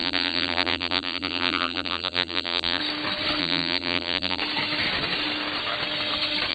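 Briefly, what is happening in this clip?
Shortwave AM reception of a weak signal on 6100 kHz: dense static with a steady low whistle that drops out several times, and no clear voice coming through.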